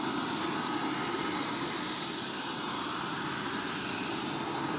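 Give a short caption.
Chinook twin-rotor helicopters running nearby: a steady, dense engine and rotor noise with a high whine and slow pitch glides.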